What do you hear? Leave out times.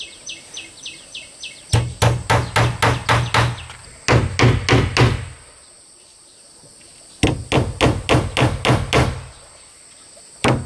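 Hammer driving nails into wooden floor planks, in quick runs of several blows with pauses between runs. A steady high insect drone carries on underneath.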